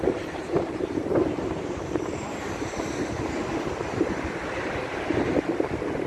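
Street traffic: cars driving past on a wide city road, a steady rush of tyres and engines with wind rumbling on the microphone. Soft footsteps on paving about twice a second.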